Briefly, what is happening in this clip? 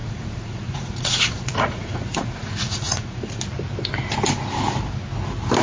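Paper handling: a sticky note peeled off a colouring page and handled, a scatter of faint short rustles and clicks.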